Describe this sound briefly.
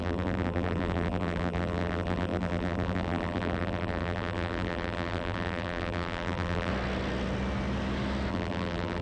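Paramotor engine and propeller running in flight, with wind rushing past the microphone.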